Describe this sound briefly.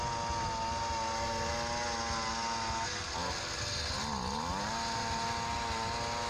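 Gas-powered ice auger running at speed as it bores through thick lake ice.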